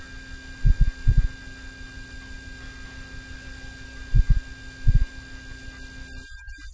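Steady electrical hum with a thin high whine from the sound system, broken by several short, dull low thumps, some in quick pairs.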